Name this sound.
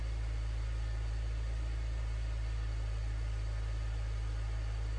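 car engine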